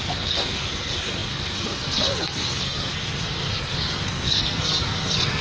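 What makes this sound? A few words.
birds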